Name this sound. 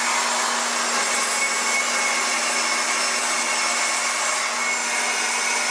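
table saw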